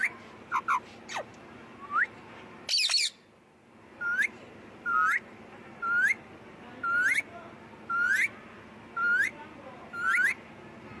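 White Indian ringneck parakeet giving short, rising whistled calls, about one a second. There is one louder, harsh screech about three seconds in.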